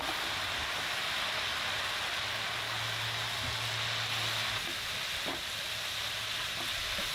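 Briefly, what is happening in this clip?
Chayote and chicken stir-fry sizzling steadily in a hot frying pan under a load of freshly added, just-rinsed chayote shoots, with a few faint clicks.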